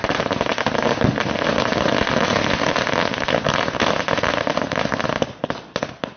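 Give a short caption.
Firecrackers going off in a rapid, dense run of crackling pops. The run breaks off briefly a few times.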